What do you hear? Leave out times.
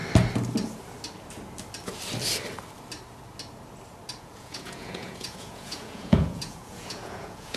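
Plastic squeeze bottles of acrylic paint being handled and squeezed: scattered small clicks and ticks, with a few louder knocks as bottles are picked up and set down.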